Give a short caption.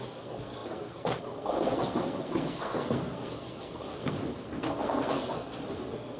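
Bowling centre din: balls rolling down the lanes with a low rumble, and pins clattering again and again across the neighbouring lanes.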